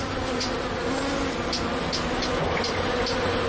Bees in a bush
Recorded on a Zoom H2N in 4-channel "surround" configuration, wedged carefully into a bush which attracts a lot of bees and other insects for its pollen. Listen out for the bumble bee fly-past at 2m15s!